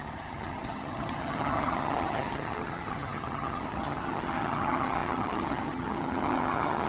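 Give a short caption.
Cars passing on a road: three swells of tyre and engine noise that rise and fade.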